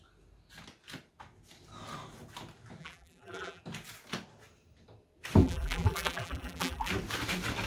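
People moving in a small room: soft footsteps and rustling with faint breathy sounds. About halfway in, a sudden, much louder stretch of rapid shuffling and scuffing sets in.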